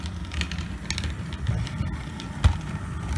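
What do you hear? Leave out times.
Model train running on the track with a loud, quick, steady clicking and a motor whine.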